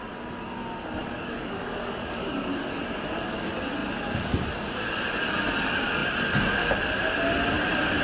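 JR East E353 series electric train moving off, its Mitsubishi IGBT-VVVF inverter and traction motors whining and rising in pitch as it gathers speed, growing louder. A few short knocks from the wheels come through.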